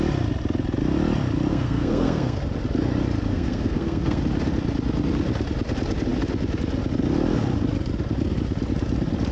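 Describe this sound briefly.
Dirt bike engine running at low revs while ridden slowly over rough stony ground, the revs rising and falling with the throttle, with occasional clatter from the bike.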